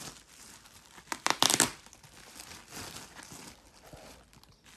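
Bubble wrap crinkling and rustling as it is handled and pulled off a packed piece of furniture, with a short, loud ripping of the packing about one and a half seconds in.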